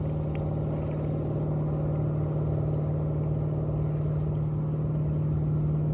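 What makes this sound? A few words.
motorboat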